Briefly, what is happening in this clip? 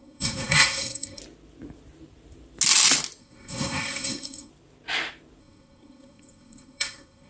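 Scattered clicks, taps and short rattling rustles of parrot seed mix and feeding bowls being handled.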